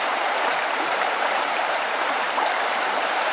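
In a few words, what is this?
running water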